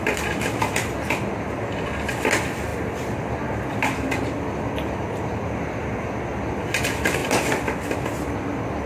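Scattered light clicks and taps from hand-feeding a pigeon squab with a feed syringe, over a steady background hiss. The sharpest click comes about two and a half seconds in, with another cluster of taps around seven to eight seconds.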